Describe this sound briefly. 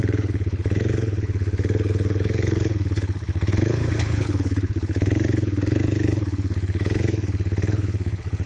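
Quad bike (ATV) engine running steadily under throttle, its pitch rising and falling a little as the rider works the gas.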